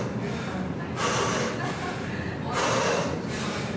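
A man breathing hard after kettlebell snatches, a loud noisy breath about every one and a half seconds.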